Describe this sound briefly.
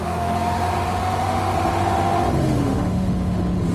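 Motor vehicle engine accelerating through the gears.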